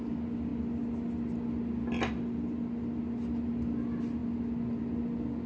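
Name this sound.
hum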